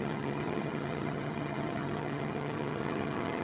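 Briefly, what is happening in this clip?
Diesel engines of Fendt tractors running under load together with the machinery of a Grimme Ventor 4150 potato harvester at work lifting potatoes.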